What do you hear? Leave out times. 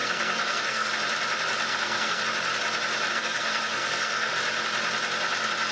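Milling machine running with an end mill taking a steady cut in bronze, a continuous even cutting noise.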